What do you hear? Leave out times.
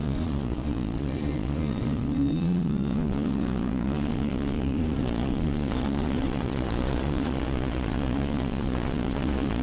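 Jet ski engine running, its pitch rising and falling several times as the throttle is opened and eased.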